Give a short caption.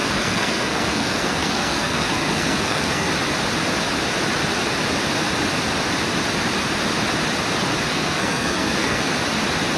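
Waterfall and whitewater rapids rushing in a steady, unbroken roar of water.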